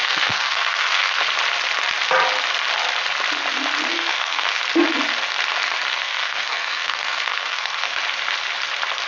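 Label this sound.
frying food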